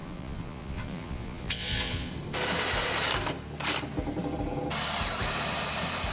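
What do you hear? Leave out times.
Electric drill boring holes through the steel frame tubes for rosette welds.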